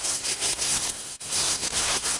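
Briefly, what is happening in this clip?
A turning tool cutting a spinning persimmon handle blank on a wood lathe.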